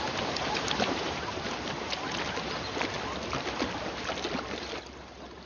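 Zebra hooves splashing through shallow muddy water at a crowded waterhole, a dense run of small splashes and sloshes that drops away about five seconds in.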